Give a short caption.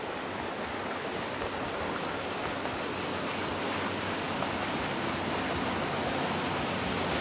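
Express cruiser running at speed: a steady rush of hull spray and wake water that grows louder as the boat comes closer.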